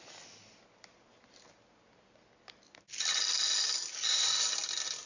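Dry popcorn kernels poured into a small plastic container, making a loud, dense clattering rattle. It starts about two and a half seconds in and lasts about two and a half seconds, with a brief dip midway.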